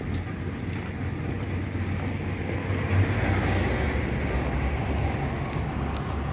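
Low, steady background rumble that swells to its loudest about halfway through, with a few faint clicks.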